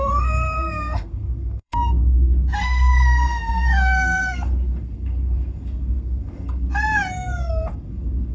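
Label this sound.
cat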